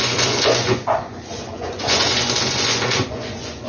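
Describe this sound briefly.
Stick arc welding.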